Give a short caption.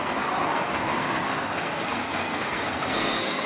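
Double-stack container well cars of a freight train rolling past on the rails with a steady rumble, their wheels squealing in high, wavering tones.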